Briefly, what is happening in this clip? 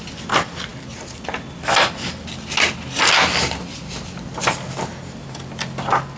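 Paper pages of a comic book being turned and handled: a run of short rustles and flaps.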